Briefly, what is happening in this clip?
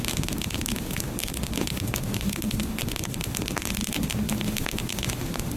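Wood fire burning in a fireplace, crackling continuously with frequent sharp, irregular pops over a low steady hum.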